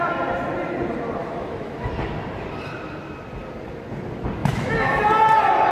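Shouting voices from around a kickboxing ring, with one sharp thud in the ring about three-quarters of the way through, followed at once by louder, sustained yelling.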